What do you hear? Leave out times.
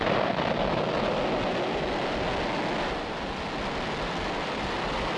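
Falcon 9 first stage's nine Merlin 1D engines at liftoff.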